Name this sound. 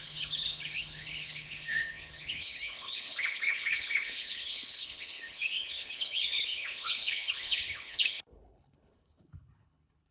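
birds, water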